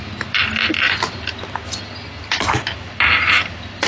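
Tarot and oracle cards being picked up and stacked by hand: several light taps and clicks of card on card, with two short swishes of cards sliding over each other.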